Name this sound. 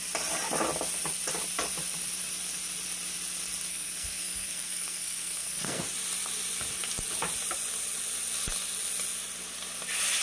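frying food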